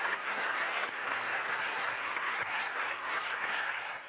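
Audience applauding steadily, fading away about four seconds in. Near the end a brief high tone sounds, then a low hum with clicking starts suddenly.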